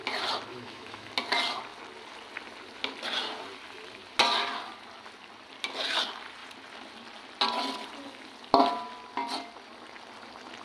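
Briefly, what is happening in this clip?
A spatula scraping and stirring through squid frying in a pan of thick dark sauce, over a steady sizzle.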